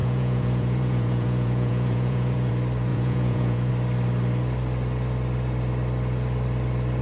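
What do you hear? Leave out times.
Baumalight TRL620D mini skid steer's engine running steadily under hydraulic load while lifting a full tote of green firewood on the forks to full height.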